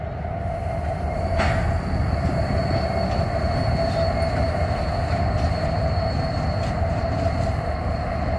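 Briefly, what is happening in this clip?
Norfolk Southern EMD SD70ACe diesel locomotive rumbling past at slow speed hauling covered hopper cars, with steady wheel flange squeal from the cars on the yard track.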